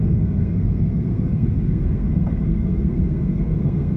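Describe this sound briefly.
Steady low rumble of a Boeing 737-700's CFM56-7B engines at taxi power, heard from inside the cabin as the airliner taxis toward the runway.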